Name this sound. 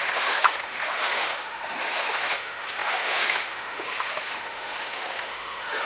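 rushing water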